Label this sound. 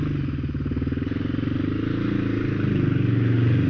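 motorcycle engine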